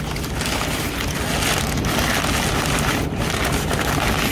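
Crumpled newspaper packing rustling and crinkling as hands grab it and pull it out of a shipping box, with a continuous irregular crackle.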